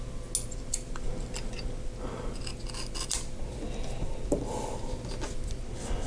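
Small metal parts of a Civivi Crit folding knife, a steel liner and the blade, being handled and fitted together in the fingers during reassembly: a scatter of light, sharp clicks and taps, the loudest about halfway through.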